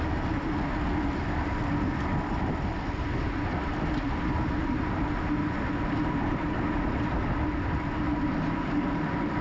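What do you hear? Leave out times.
Steady rush of wind on a road bike rider's camera microphone, with the tyres rolling on pavement at race speed and a steady hum under it.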